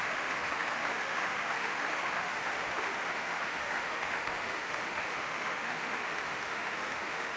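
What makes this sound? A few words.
applause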